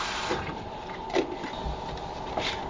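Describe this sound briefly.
Scattered light knocks and clicks of a plastic water bottle and tap being handled at a washbasin.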